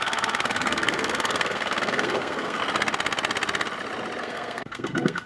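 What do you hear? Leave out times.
Two-wheel walking tractor's single-cylinder diesel engine running hard under load as it drags a loaded trailer through deep mud, its drive wheels churning in the rut.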